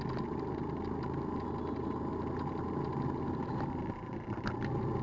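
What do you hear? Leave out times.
Motorbike engine running steadily while riding, heard from the bike itself, with road noise.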